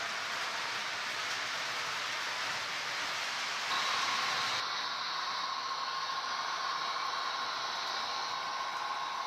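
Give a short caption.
Model train running along the layout track: a steady whirring hiss from the locomotive and the rolling cars.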